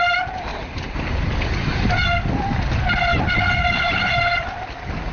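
Mountain bike disc brakes squealing as the rider brakes on a descent: a steady high-pitched squeal that comes three times, briefly about halfway through and for a longer stretch after that, over a constant low rumble.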